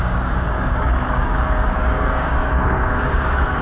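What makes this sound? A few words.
RC boat motor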